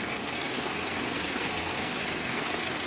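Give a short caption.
Sonalika DI 745 tractor's diesel engine running steadily under load, driving a grain thresher whose spinning drum adds a dense rattling whir.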